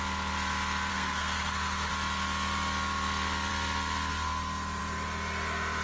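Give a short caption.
Gasoline pressure washer's small engine running steadily at full speed, with the hiss of the high-pressure water jet spraying.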